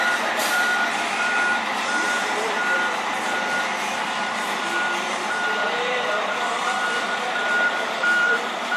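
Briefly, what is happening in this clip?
Heavy multi-axle military truck's diesel engine running as it manoeuvres.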